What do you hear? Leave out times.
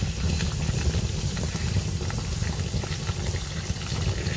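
A pot of water with duck legs boiling over an open wood fire, bubbling with a low rumble. Now and then the fire gives a sharp crackle.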